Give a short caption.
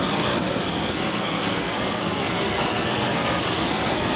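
Sievert propane torch with a 2943 nozzle burning steadily at a low setting, an even rushing hiss, while it gently preheats a copper boiler. Crosswinds are disturbing the flame.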